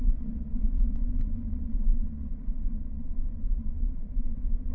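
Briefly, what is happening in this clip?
Four-cylinder engine of a Fiat 1200 Spider running at a steady cruise.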